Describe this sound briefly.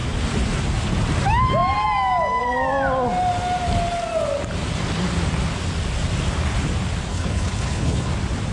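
Water rushing steadily down a water slide flume beneath an inflatable raft.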